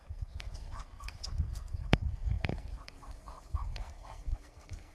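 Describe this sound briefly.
A litter of puppies suckling from their mother dog.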